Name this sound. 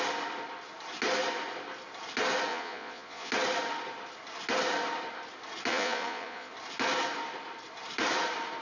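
pile driver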